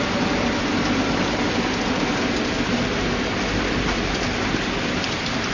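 Z scale model freight train running along the track: a steady whirring hiss of the tiny locomotive motors and the wheels rolling on the rails, even in level throughout.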